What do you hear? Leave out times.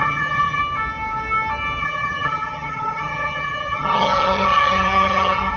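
Two-tone sirens of several fire engines sounding together, alternating between two pitches.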